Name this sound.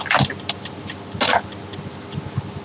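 computer mouse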